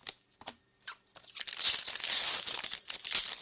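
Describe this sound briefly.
A 15-16 Upper Deck Series 2 hockey card pack's wrapper being torn open and crinkled. A few light clicks come first.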